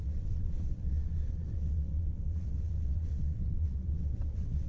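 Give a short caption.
Steady low rumble inside the cabin of a 2012 BMW 116i F20, a 1.6-litre turbocharged four-cylinder hatchback, driving slowly on a snowy road: engine and tyre noise.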